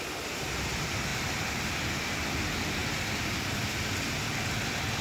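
Traffic passing on a wet road in the rain: a steady hiss of rain and tyres on water, with the rumble of vehicle engines growing louder about a second in.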